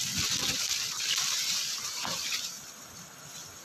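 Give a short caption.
Leaves and branches rustling and brushing as someone pushes through jungle undergrowth, with a few sharp crackles of twigs.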